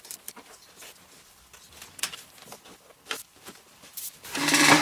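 Small scattered clicks and taps of a plastic trim tool and cable being pressed in along the edge of a car headliner, then a louder burst of noise near the end.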